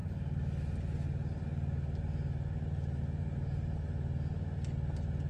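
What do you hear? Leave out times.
Steady low drone of a semi truck's idling diesel engine.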